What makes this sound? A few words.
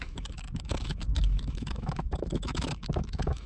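plastic welder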